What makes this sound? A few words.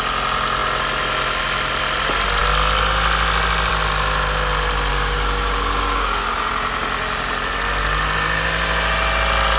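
car engine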